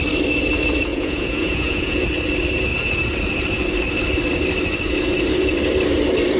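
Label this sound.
bandsaw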